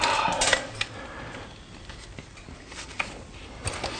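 Scattered clicks and knocks of a cordless drill fitted with a hole saw being handled and pulled back out of a freshly drilled hole in a wooden floor joist, most of them in the first second. The drill is not running.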